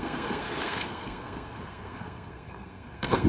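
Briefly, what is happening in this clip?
Two bodies plunging into a deep stream pool from a rock ledge.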